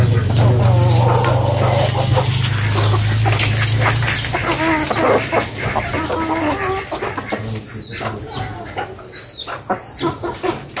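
Birds calling: low wavering calls in the first couple of seconds, then short high falling chirps mixed with a scatter of clicks. A steady low hum underneath stops about four seconds in.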